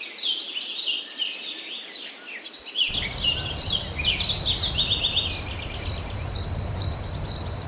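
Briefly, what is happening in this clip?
Outdoor natural ambience: birds chirping and trilling on and off.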